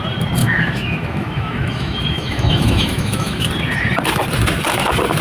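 Gritty sand-cement balls crumbling: a low rustle, then a run of sharp, crunchy crackles from about three and a half seconds in.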